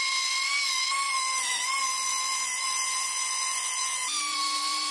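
Electric plunge router with a 2 mm bit running at high speed, cutting circular grooves into plywood: a steady high-pitched whine whose pitch sags slightly about two seconds in as the bit takes load.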